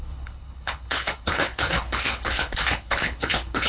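A tarot deck being shuffled by hand, cards dropped from one hand into the other: a quick run of soft card slaps, about five a second, starting about a second in.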